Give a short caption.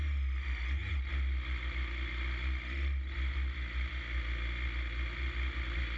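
Racing motorcycle engines idling close on board.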